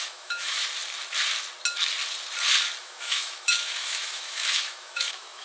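Wooden cooking chopsticks tossing dressed salad leaves in a glass bowl: soft rustling of the wet leaves, broken about once a second by a light click of the chopsticks against the glass with a short ring.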